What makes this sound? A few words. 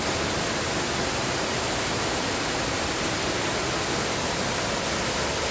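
rushing noise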